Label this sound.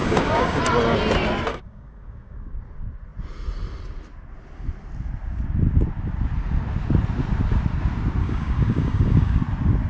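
background voices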